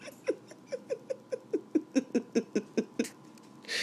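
A woman's stifled laughter: a rapid run of short falling 'ha' pulses, about five a second, that stops a little before the end.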